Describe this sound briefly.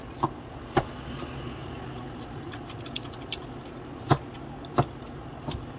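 Kitchen knife cutting a yellow bell pepper into sticks on a plastic cutting board.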